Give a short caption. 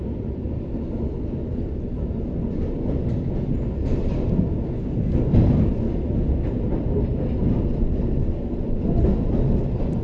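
Interior of an ER2R electric multiple unit carriage running at speed: a continuous low rumble of wheels and running gear, with occasional knocks as the wheels pass over the track.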